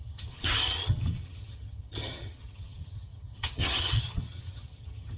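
A man's sharp exhales, each followed about half a second later by the low thump of his feet landing on an exercise mat, twice, about a second in and about four seconds in, as he does jumping reverse lunges.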